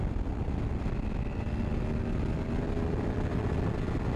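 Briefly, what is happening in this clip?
Wind rushing over the microphone of a riding motorcyclist, with the Honda VFR800F's V4 engine faintly under it.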